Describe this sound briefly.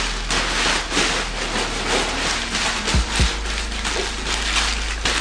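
Packing material in a cardboard box rustling and crinkling as it is rummaged through by hand.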